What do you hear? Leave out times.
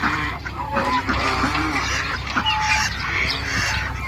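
A large mixed flock of domestic waterfowl calling nonstop, with many overlapping quacks and honks.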